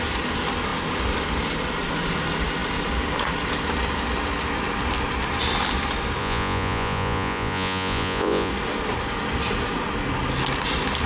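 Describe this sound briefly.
Cosori air fryer oven preheating with a steady fan hum. Over it come scattered small clicks and plastic rustling as tongs work in a zip-top bag of marinated chicken.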